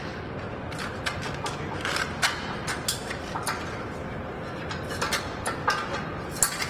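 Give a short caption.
Shrinker-stretcher jaws biting a strip of sheet metal again and again as it is fed through to bend a curve into it.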